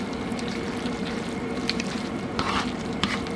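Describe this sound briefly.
Linguine and seafood being tossed with metal tongs in a frying pan of bubbling sauce: a continuous sizzle with frequent sharp clicks and scrapes of the tongs against the pan.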